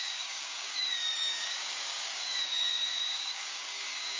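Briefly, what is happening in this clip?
Electric plunge router routing a truss rod channel in a hardwood guitar neck blank. It is switched on for two short runs that each wind down.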